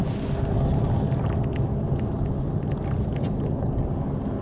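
Motorboat engine running steadily as the boat passes, a low drone with a few faint light ticks over it.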